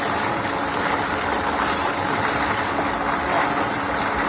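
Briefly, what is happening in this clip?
Water gushing from a tubewell outlet pipe into a masonry tank, a steady rush of splashing water, with bathers stirring it. A steady low hum runs underneath.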